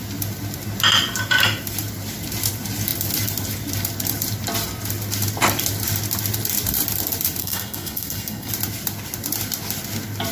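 Cashew and almond slivers with poppy seeds sizzling in ghee in a stainless-steel kadhai, stirred with a wooden spatula that scrapes and taps against the pan. Two louder knocks come about a second in.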